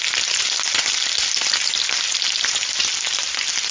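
Food frying on a hot flat-top griddle: a steady sizzle with frequent sharp crackles and pops of spitting fat.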